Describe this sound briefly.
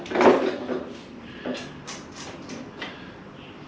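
Loose bolts and metal tools being handled and shifted about on a wooden workbench.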